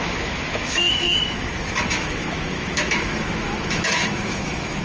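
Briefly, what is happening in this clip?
Steel spoon and ladle clinking against steel serving pots as egg curry and gravy are scooped into a plastic bag, several sharp clinks spread out, over steady background traffic.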